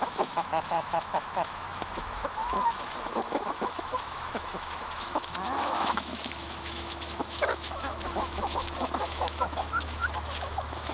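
A flock of Buff Orpington hens clucking while feeding, in quick runs of short clucks. A low steady hum runs underneath from about halfway through.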